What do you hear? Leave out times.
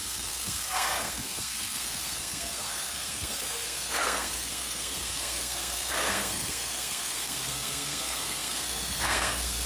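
1922-built JNR 8620-class steam locomotive No. 58654 standing at the platform, hissing steadily.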